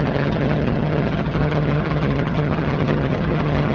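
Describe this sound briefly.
Soft-cloth wash brushes of a Ryko Softgloss XS automatic car wash scrubbing against the side of a pickup truck, heard from inside the cab: a loud, steady rush full of rapid flapping slaps.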